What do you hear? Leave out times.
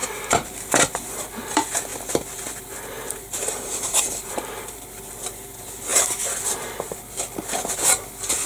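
Fibreboard panels of a hobby workstation module knocking and clicking against each other and the work mat as they are pushed and worked into their slots during a dry fit.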